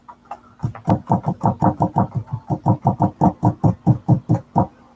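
Quick, even tapping of a paintbrush dabbing dots of paint onto a canvas, about six taps a second, starting about a second in and stopping near the end.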